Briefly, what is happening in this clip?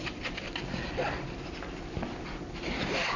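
The nylon front pocket of a 5.11 Rush 72 backpack being handled by hand.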